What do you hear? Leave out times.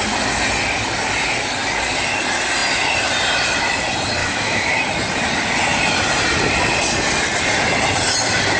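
Double-stack container freight train passing close by at speed: steady noise of steel wheels on rail, with a faint high wheel squeal and occasional clicks.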